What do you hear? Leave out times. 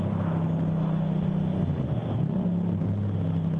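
Yamaha MT-07 parallel-twin motorcycle with an Akrapovic exhaust riding a winding road, its engine note stepping up and down in pitch as the rider works the throttle and gears.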